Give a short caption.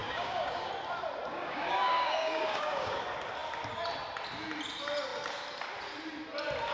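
Live game sound in a basketball gym: a basketball bouncing on the hardwood floor now and then, under indistinct shouts and calls from players and spectators, echoing in the hall.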